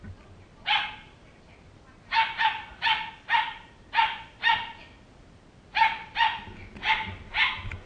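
A dog barking repeatedly with fairly high-pitched barks. There is one bark about half a second in, then a quick run of six, a short pause, and four more.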